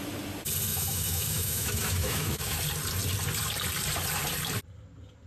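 Cooking water from blanched napa cabbage pouring through a mesh strainer into a pot in a stainless steel sink. It is a steady splashing that cuts off abruptly near the end.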